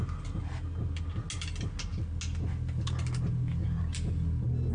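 Revolver being handled: a scattered series of sharp metallic clicks from its cylinder and action, over a low steady drone that grows louder near the end.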